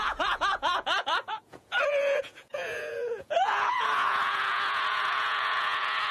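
A person laughing hard in quick bursts, then, about three and a half seconds in, one long, loud scream held at a steady pitch.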